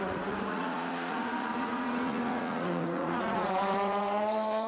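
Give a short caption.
Drag-racing car engines accelerating flat out through the gears: each run's pitch climbs steadily.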